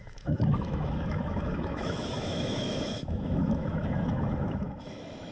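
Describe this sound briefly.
A scuba diver breathing through an Atomic regulator underwater: hissing inhalations alternate with low bubbling exhalations, about three breaths in all. Scattered small clicks and knocks come in the quieter middle stretch.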